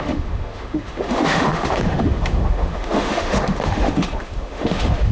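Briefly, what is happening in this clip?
Water rushing and splashing along the hull of a moving boat, over a steady low rumble, with wind buffeting the microphone; the splashing surges louder several times.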